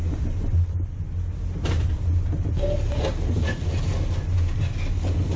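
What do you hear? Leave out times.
Off-road 4x4 driving on a rough trail: a steady low engine and tyre rumble with scattered knocks.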